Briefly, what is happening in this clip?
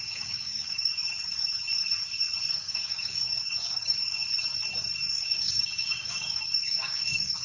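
Steady, shrill insect chorus: a continuous high drone held at a few fixed pitches, with no breaks.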